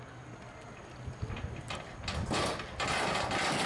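A diver going off a springboard into a swimming pool: a few low knocks from the board, then a loud splash about two and a half seconds in. It is followed by a steady rush of churning water and bubbles, heard with the microphone underwater.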